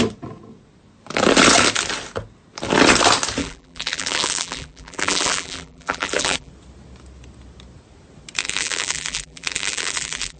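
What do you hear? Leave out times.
Hands squeezing, pulling and pressing slime.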